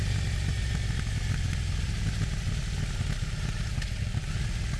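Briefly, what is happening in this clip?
KTM 790 Duke's LC8c parallel-twin engine running through its stock exhaust, heard onboard while riding: a steady engine note that drifts up and down with the throttle.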